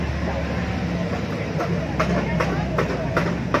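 A steady low mechanical hum with faint background voices, and a few short light clicks in the second half.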